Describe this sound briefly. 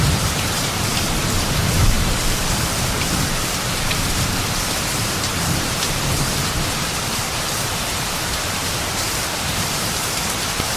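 Steady rain.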